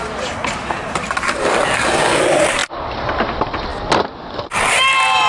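Skateboard wheels rolling on concrete with clacks of the board, growing louder, then a sharp crack. Near the end a voice yells, falling in pitch.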